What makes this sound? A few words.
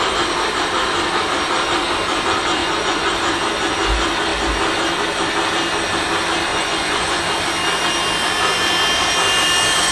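RC helicopter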